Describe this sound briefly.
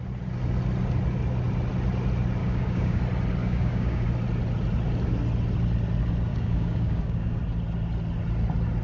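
A car driving at a steady speed, heard from inside the cabin: a constant low engine drone over road noise.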